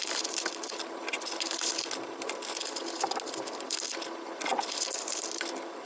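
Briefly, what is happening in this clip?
Plastic zipper pouch crinkling and sticker letters being peeled and rubbed on by hand, with scattered small clicks and crackles.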